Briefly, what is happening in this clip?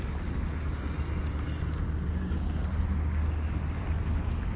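Low, uneven rumble of wind buffeting the microphone, with a few faint clicks from handling the fish and tackle.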